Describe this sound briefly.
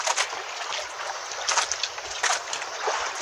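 Water lapping and sloshing against a small outrigger boat's hull, with irregular splashes and knocks.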